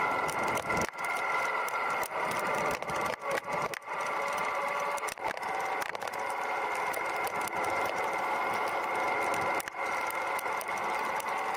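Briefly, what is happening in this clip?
Yamaha Ténéré 700's parallel-twin engine running at a steady pace while riding a dirt track, heard from a camera mounted on the bike, with many brief dropouts in the sound.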